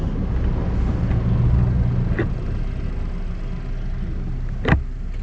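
Car engine idling steadily, with a sharp knock about four and a half seconds in.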